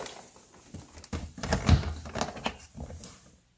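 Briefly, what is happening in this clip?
Plastic food-storage containers, lids and silicone ice trays clacking and knocking as they are handled and set into place in a kitchen cabinet.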